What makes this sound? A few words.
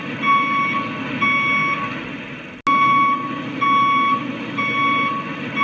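reversing alarm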